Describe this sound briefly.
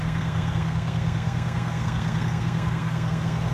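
Heavy diesel engines of parked fire engines idling with a steady low hum.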